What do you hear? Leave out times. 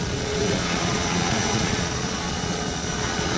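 Walkera V120D02 micro RC helicopter in flight: its electric motors and spinning rotor blades make a steady whine over a whirring hum, the pitch wavering slightly as it manoeuvres.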